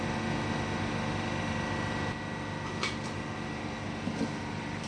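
Steady hum of a ship's machinery, a low drone with a constant thin whine above it, with a light click about three seconds in.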